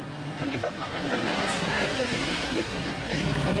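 Road traffic noise from a vehicle passing on the road, swelling through the middle, with people's voices talking over it.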